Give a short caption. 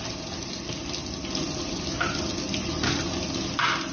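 Kitchen tap running into a stainless steel sink and metal bowl as potatoes are rinsed, with a few sharp knocks of potatoes and the bowl against the metal.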